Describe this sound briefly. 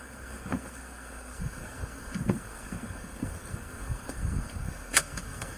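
Honeybees buzzing as a steady hum over an opened hive during a honey harvest, with scattered light clicks and knocks.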